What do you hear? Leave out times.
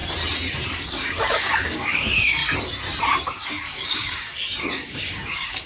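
Australian king parrots and a Port Lincoln parrot moving about.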